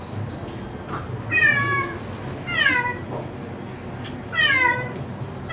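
Domestic cat meowing four times, each meow falling in pitch and lasting about half a second.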